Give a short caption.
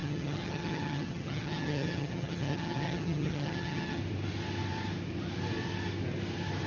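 UV flatbed printer printing.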